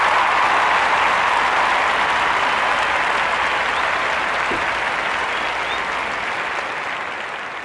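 Applause from a crowd, a steady dense clapping that fades out gradually over the last few seconds.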